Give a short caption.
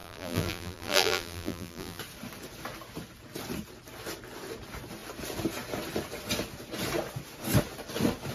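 Plastic bubble wrap rustling and crinkling as it is handled and pulled away from a package, with irregular crackles throughout.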